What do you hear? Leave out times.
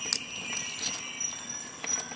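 Metal links of a Leatherman Tread stainless-steel bracelet multi-tool clicking and clinking irregularly as they are handled.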